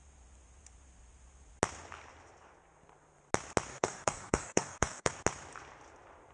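SDS Cheetah 12 semi-automatic 12-gauge shotgun firing buckshot: a single shot, then about nine more in quick succession at around four shots a second.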